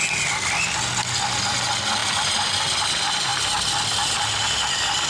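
Battery-powered Thomas Trackmaster toy engine running along plastic track: its small motor whirs with a quick, even clicking from the drive and wheels.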